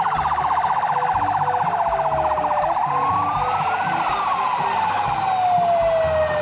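Fire truck siren wailing, its pitch rising and falling slowly twice, with a fast warbling tone over the first half.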